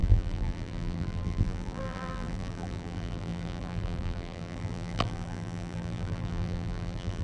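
Outdoor ambience with a steady low rumble. A short bird call comes about two seconds in, and a single sharp click comes about five seconds in.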